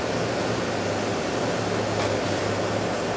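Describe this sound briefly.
A plastic potato grow pot being emptied of potting mix onto a plastic tarp by hand.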